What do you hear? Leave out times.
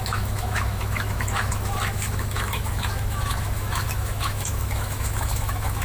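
German Shepherd eating from a metal bowl: many small, irregular clicks of chewing and lapping.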